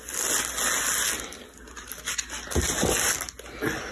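Foam packing pieces and a plastic-wrapped laptop being handled: soft rustling and scraping, with two dull bumps about three seconds in.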